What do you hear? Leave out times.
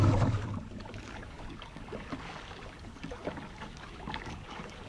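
Kayak moving down a river: water rippling and splashing against the hull close to the bow-mounted camera.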